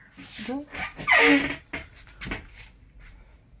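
A woman's voice in short, quiet phrases, with the loudest, breathier utterance about one and a half seconds in.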